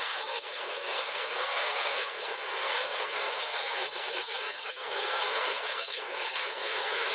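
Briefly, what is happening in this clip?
A gas torch's flame hissing steadily, a high-pitched, even rush.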